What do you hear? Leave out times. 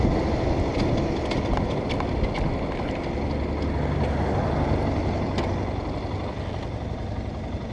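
Motorcycle in motion, heard from the handlebars.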